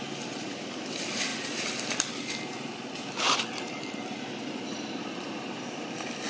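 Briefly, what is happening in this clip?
Dry fallen leaves rustling and crackling as they are moved and pressed, over a steady outdoor hiss.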